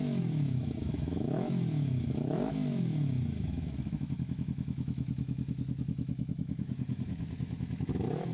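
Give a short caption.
Kawasaki Ninja 300's parallel-twin engine free-revved through a Leo Vince EVO2 exhaust: repeated throttle blips, each rising and falling in pitch.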